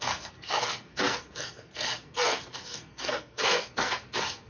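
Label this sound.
bacon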